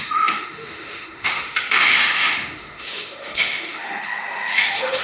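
A thin strip of sheeting being handled on a concrete floor: several short scrapes and rattles, with a longer scraping slide of about a second around two seconds in and another rattle near the end.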